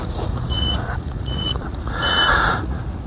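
GoolRC G85 micro quadcopter's onboard beeper sounding four short high-pitched beeps, a little under a second apart, which the pilot takes for a sign that the battery is running low.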